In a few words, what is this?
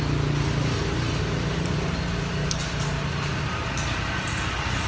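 motor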